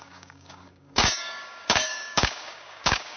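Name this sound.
pistol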